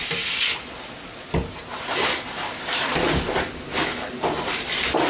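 Rummaging for small cable ties: a sliding rustle at the start, a sharp knock between one and two seconds in, then scattered small clicks and rattles.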